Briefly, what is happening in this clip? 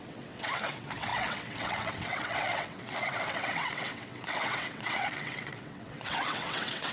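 Small all-wheel-drive RC off-road car's electric motor and gears whirring in short, uneven spurts as the throttle is worked, with knocks and scrabbling from the tyres as it climbs the concrete sewer lid riser and drives over grass.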